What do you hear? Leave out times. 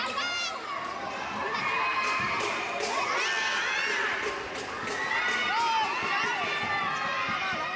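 Crowd of spectators shouting and cheering at a basketball game, with a basketball bouncing on the court.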